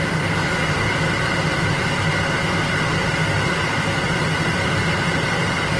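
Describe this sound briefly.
LIP 515 surface grinder spindle starting up.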